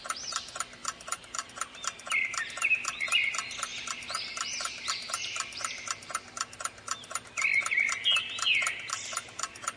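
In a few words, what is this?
clock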